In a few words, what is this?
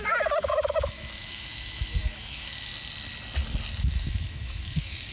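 turkey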